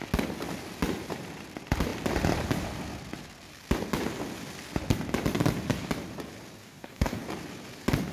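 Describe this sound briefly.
Aerial fireworks display.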